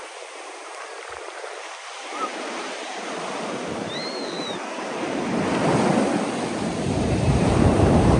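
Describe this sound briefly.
Ocean surf breaking along a sandy beach.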